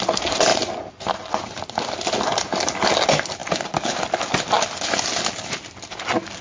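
Clear plastic shrink wrap crinkling and crackling as it is pulled off a cardboard booster box by hand, with a few sharper snaps of the plastic.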